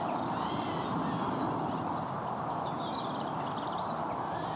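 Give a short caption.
Steady rush of shallow stream water flowing, with short bird calls dotted above it throughout.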